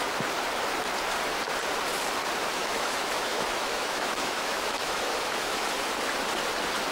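Steady rushing hiss of wet, windy forest, with scattered faint ticks and a few light footsteps crunching through leaf litter as a hiker walks past.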